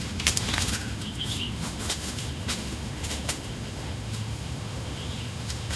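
Scattered crackles and rustles of dry leaves and sticks as a puppy moves about in them, with a couple of faint bird chirps.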